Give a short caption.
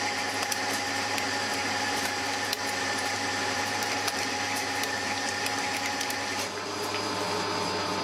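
Warco GH-1330 gear-head lathe running a cut with a carbide insert at a raised feed: a steady gear whine and motor hum, with the motor loaded a little but not slowing.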